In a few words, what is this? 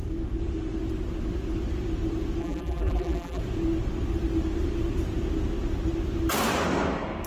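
gunshot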